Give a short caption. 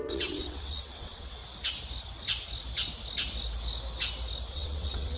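Outdoor chorus of insects chirping in a steady high trill, with five sharp chirps standing out.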